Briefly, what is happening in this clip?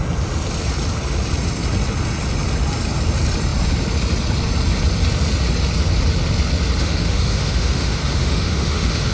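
Water running down a small stacked-rock waterfall fountain.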